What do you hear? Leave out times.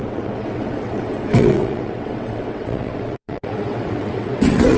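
Strikes landing on a hanging heavy punching bag: separate, irregularly spaced thuds, about seven in all, two of them coming in quick pairs.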